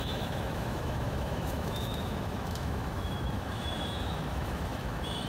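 Steady low rumble of street traffic, with a few short high chirps scattered through it.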